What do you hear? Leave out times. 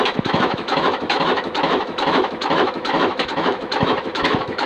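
Ruston Hornsby-type single-cylinder horizontal stationary diesel engine running with a steady, rhythmic mechanical clatter.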